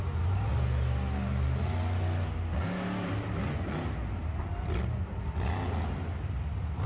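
Monster truck engines running loud and revving as a truck jumps a row of crushed cars, with a few short bangs.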